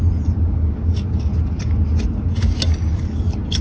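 Small metal clicks and scrapes as steel parts are pushed back into the cold-rolled steel body of a homemade rifling cutter, scattered and growing more frequent in the second half, over a steady low hum.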